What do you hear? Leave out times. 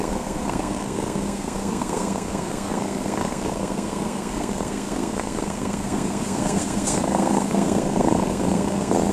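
Domestic cat purring steadily and faintly as it lies on a person's chest close to the microphone.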